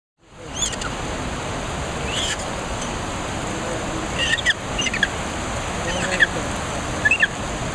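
Steady rush of a mountain river's rapids, cutting in after a brief silent gap at the start. Short high-pitched chirping calls break through it several times, in ones and twos.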